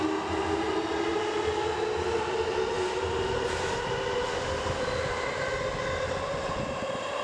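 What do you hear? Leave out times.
JR East E233 series 2000 subseries electric train starting away from the platform.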